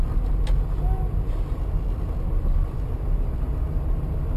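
Steady low rumble of a moving vehicle's engine and road noise, with two short clicks about half a second and half a second in.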